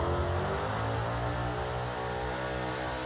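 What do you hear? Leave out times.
Pickup truck engine at full throttle, dragging a weight sled down a dirt pulling track.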